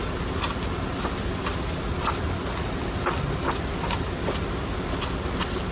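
Scattered light clicks and taps as halved grapes are handled and set down on a marble countertop, over a steady low hum.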